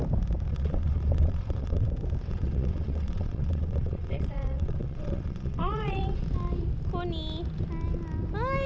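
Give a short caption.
Steady wind buffeting the camera microphone during a parasail flight, a continuous low rumble.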